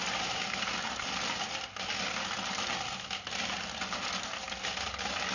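Many glass marbles rattling and clicking continuously as they pour out of a Bruder Scania toy cement mixer truck, down its plastic chute and onto a pile of marbles.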